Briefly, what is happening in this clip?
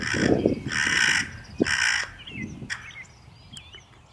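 Small birds twittering in quick high chirps over a steady low rumble.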